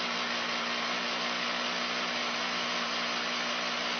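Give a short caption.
DT1-14 rock drilling rig drilling into a rock face, its drill running loud and steady without a break.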